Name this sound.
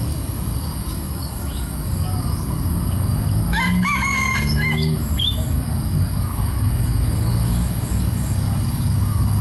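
rooster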